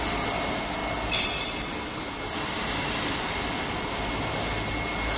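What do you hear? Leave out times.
Manual PET stretch blow molding machine at work: compressed air hissing in several bursts and pneumatic cylinders knocking as the moulds are operated, over a steady high tone.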